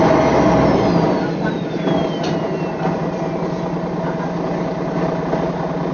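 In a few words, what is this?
bus engine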